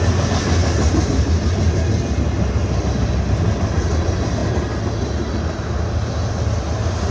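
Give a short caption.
CSX freight train rolling past.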